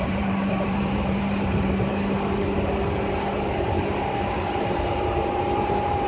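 Seibu 2000 series electric train running on the rails: a steady rumble with a constant low hum. A higher steady whine joins about four seconds in.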